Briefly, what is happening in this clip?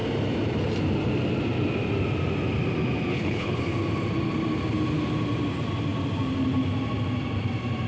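Incheon Line 1 electric metro train running into the station past the platform and slowing. Its wheels rumble on the rails under a motor whine that falls steadily in pitch as it brakes.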